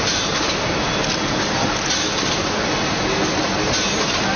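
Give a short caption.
Tea-packaging machinery running steadily on a factory floor: a dense mechanical clatter.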